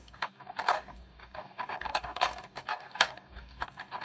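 Small plastic action-figure face sculpts and parts clicking and tapping as they are handled and swapped by hand. The light, irregular clicks come a few a second, with a sharper click a little after three seconds in.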